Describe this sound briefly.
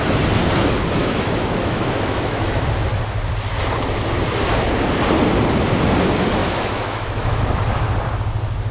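Shore-break surf breaking and washing in over the sand in the shallows, swelling and easing in about four surges.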